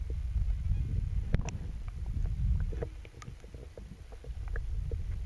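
Low, steady underwater rumble of water moving around a submerged camera, with scattered small clicks and ticks and one sharper click about one and a half seconds in.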